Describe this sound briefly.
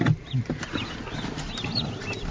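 Day-old bronze broad-breasted turkey poults peeping over and over inside their cardboard shipping box. A few sharp knocks and scrapes come from the box being handled and opened.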